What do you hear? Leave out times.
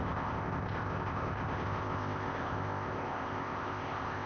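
Car and traffic noise picked up by a microphone on a car's roof.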